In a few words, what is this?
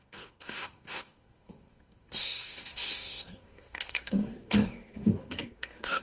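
aerosol spray can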